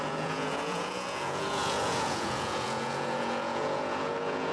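Two supercharged Dodge V8 muscle cars launching off the line at full throttle, their engine note climbing steadily in pitch as they accelerate away down the drag strip.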